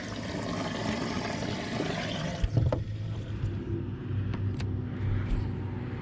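A knock, then a rushing noise for about three seconds that ends in another sharp knock. After that comes a steady low motor hum on the fishing boat, with a few light ticks.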